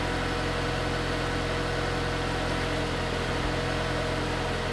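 Honda S2000's 2-litre four-cylinder engine idling steadily with the throttle closed, heard from behind at the exhaust.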